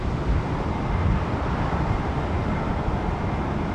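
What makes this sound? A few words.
jet engine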